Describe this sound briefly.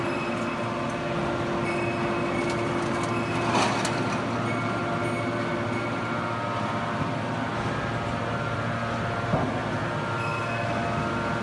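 Automatic horizontal scrap metal baler running: a steady machine drone with a few held whining tones from its hydraulic power unit, with a few short metallic knocks scattered through it.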